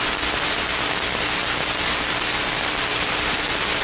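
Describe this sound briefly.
Steady hiss of an old film soundtrack with a faint steady hum under it and scattered faint clicks and pops; no sound from the work on screen is heard.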